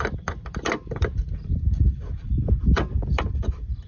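A steel angle bracket being worked by hand into place over the mounting studs of a truck-camper rear bumper: irregular metal clinks and knocks over low scraping and handling noise, the sharpest knock about three seconds in.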